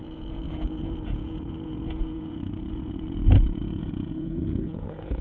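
Hexbug toy robot's vibration motor buzzing as it rattles against the walls of a box, with one sharp knock about three and a half seconds in.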